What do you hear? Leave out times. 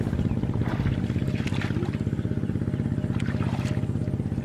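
A small engine running steadily at an even, fast chug, unseen.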